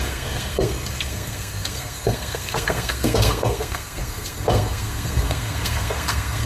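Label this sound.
wooden spoon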